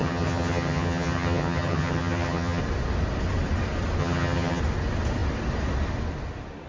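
Walt Disney World monorail heard from inside the car while it travels: a loud, steady low rumble of running noise. It drops away about six and a half seconds in.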